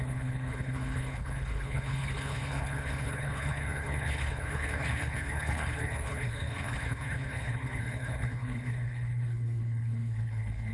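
2005 Suzuki SV1000S's 90-degree V-twin engine running under way at a steady, fairly even pitch, with wind and road noise rushing over the tank-mounted camera.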